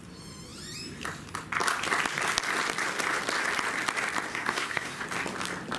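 Audience applauding for someone being honoured on stage. The clapping starts about one and a half seconds in and tapers off near the end.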